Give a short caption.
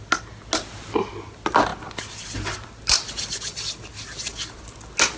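Hands working in hand sanitizer: scattered sharp slaps and clicks.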